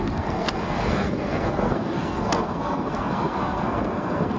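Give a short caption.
Wind buffeting the camcorder microphone outdoors: a steady low rushing rumble, with a few faint clicks.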